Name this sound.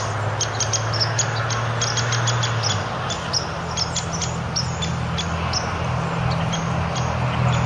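bird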